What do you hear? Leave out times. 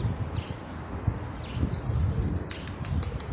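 Many short bird chirps around a flock of feral pigeons.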